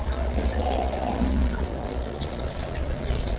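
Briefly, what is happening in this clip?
Water running from a wall tap and splashing over a baby monkey's fur and the tiled floor as the monkey is rinsed by hand, with scattered small drips and splashes.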